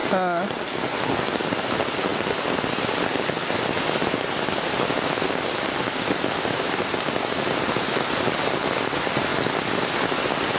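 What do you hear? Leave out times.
Heavy rain pouring onto open floodwater, a steady dense hiss of drops striking the water surface.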